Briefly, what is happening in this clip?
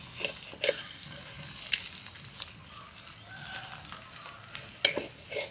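A few light clicks and knocks of cooking utensils on a pan as bread is laid in, with faint chicken clucks in the background.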